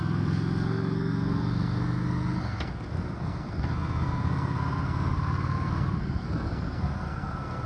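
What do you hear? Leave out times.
Honda Shadow 750's V-twin engine running while riding.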